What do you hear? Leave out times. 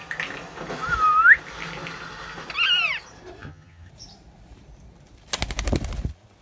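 Rose-ringed parakeets calling.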